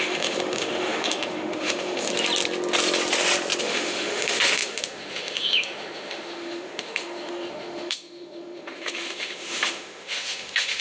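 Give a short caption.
Wood fire crackling and popping under a cooking pot, with sharp snaps scattered throughout. Birds chirp briefly now and then.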